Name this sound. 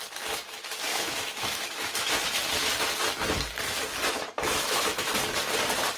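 plastic mailer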